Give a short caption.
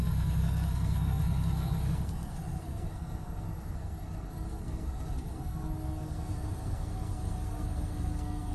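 A 2017 MCI D4500CT coach's Cummins ISX12 inline-six diesel idling steadily while parked.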